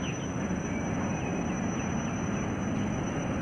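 Goods train rolling past, a steady low rumble, with a few faint bird chirps and a thin steady high whine above it.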